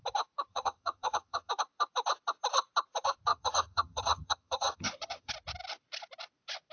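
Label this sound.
chukar partridge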